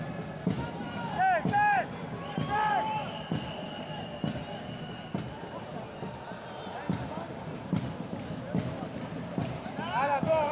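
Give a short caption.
Scattered short shouts and calls from players on a football pitch, heard across a largely empty stadium.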